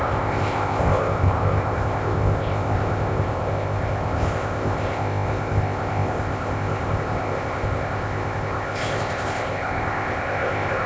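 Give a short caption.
Cabin noise inside a New Flyer XD40 diesel city bus on the move: a steady low drone of engine and tyres on the bridge roadway, with a few short knocks and rattles from the bus body.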